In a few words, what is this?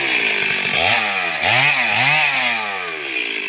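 chainsaw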